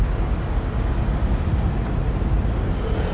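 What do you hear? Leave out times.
City street traffic.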